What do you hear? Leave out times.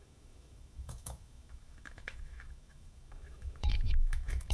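Small scattered clicks and light plastic-and-rubber handling noises as a tiny 1/18-scale crawler wheel's plastic beadlock is taken apart.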